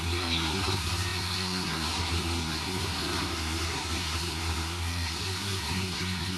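Propellers of a JT16L multirotor agricultural spraying drone humming steadily in flight, a low hum that wavers slightly.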